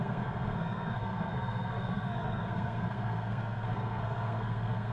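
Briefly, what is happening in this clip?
Engine and propeller of a Comco Ikarus C42B ultralight running at takeoff power, heard from inside the open-sided cockpit through the takeoff roll and climb-out. A steady drone.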